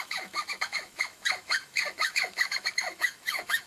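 A fast, even run of short, loud squeaks, about five or six a second.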